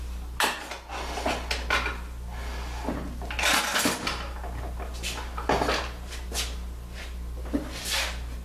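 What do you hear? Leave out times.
Aluminium extrusions and metal fittings of a drill press table being handled and shifted: scattered metallic clicks and knocks with a few brief sliding scrapes. A steady low hum runs underneath.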